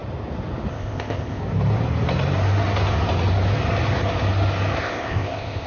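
JR Shikoku 2700 series diesel limited-express railcar passing at speed: its engine hum swells about two seconds in and eases toward the end, with a few sharp clacks of the wheels over rail joints.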